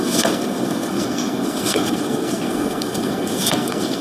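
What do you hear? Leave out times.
Magic: The Gathering cards being flipped through one by one, each card snapped off the front of the stack with a sharp click.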